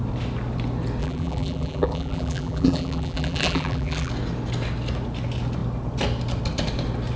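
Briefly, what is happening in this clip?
Scattered soft clicks and scrapes of a wooden spoon digging roe out of an opened sea urchin's shell, over a faint steady low hum.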